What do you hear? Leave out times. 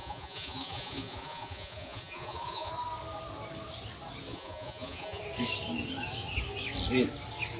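Steady high-pitched drone of insects in the grass.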